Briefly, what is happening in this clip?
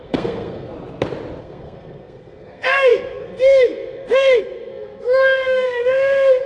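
A line of young men chanting and calling out together in unison.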